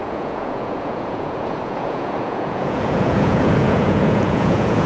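Ocean surf breaking and washing up a beach, a steady rush that swells louder about three seconds in.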